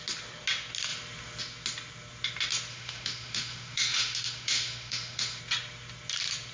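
Ratchet wrench clicking in short irregular runs as it is swung back between pulls on bolts being tightened. A faint steady low hum lies underneath.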